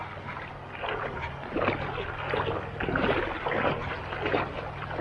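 Footsteps wading through shallow river water over cobbles, splashing in a steady walking rhythm of roughly one step every two-thirds of a second.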